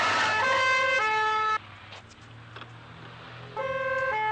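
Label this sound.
siren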